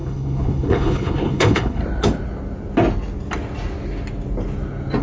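Metal knocks and clanks as a damascus knife blade is set between aluminum plates and clamped in a bench vise to keep it from warping. Several sharp knocks come between about one and three and a half seconds in, the loudest near three seconds, with a lighter one near the end.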